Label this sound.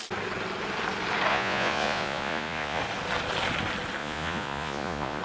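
wind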